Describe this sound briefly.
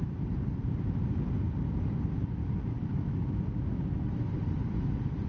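A large pack of motorcycles idling and crawling along at walking pace, their engines blending into one steady low rumble with no single rev standing out.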